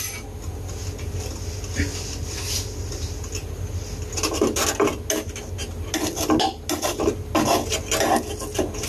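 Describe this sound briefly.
A spoon scraping and knocking against a nonstick frying pan as an omelette is turned and folded.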